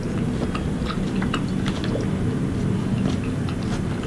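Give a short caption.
Close-miked wet chewing and biting of spoonfuls of soft fruit (mango chunks and blueberries), with many small sharp mouth and spoon clicks throughout.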